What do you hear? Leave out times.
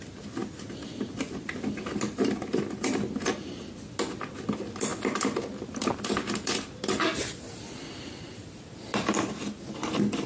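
Irregular light clicks and metallic taps of a wrench and parts being handled, as an 8 mm wrench is fitted and turned on a bolt of a lawnmower engine's top cover.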